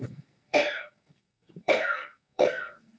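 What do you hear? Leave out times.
A woman coughing hard in repeated fits, hacking as if to bring something up from her throat.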